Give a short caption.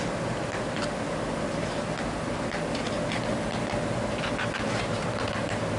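Scattered light clicks and crackles of a picture book's paper pages being handled and turned.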